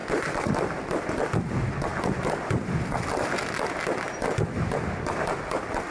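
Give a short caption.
Aerial fireworks shells bursting overhead in a rapid, unbroken barrage.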